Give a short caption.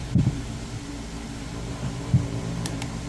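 A plastic camping lantern being handled on a table: a few dull knocks as it is turned over and set down, and light clicks as its power button is pressed to cycle the light modes. A steady low hum runs underneath.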